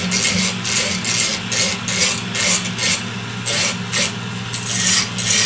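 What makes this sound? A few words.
hand tool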